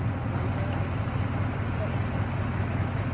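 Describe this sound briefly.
Semi tractor's diesel engine idling steadily.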